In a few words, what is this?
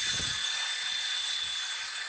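miter saw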